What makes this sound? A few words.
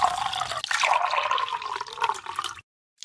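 liquid pouring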